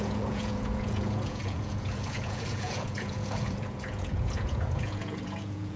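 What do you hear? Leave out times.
Motor oil pouring and trickling from a plastic bottle into a street storm drain grate.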